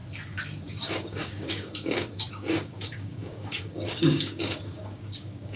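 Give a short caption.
Close eating sounds of two people eating roti and chilli chicken by hand: chewing, wet lip smacks and fingers tearing roti, heard as a scatter of small, irregular wet clicks.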